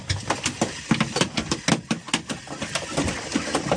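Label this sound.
knocking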